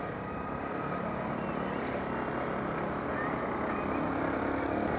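Motorcycle engine running steadily at riding speed, with rushing road and wind noise, heard from the rider's own bike; the engine note slowly gets a little louder.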